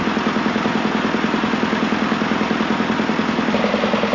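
Heavy diesel tractor engines idling with a steady, evenly pulsing beat. The engine tone changes about four seconds in.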